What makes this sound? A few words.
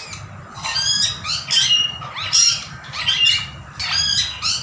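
parakeet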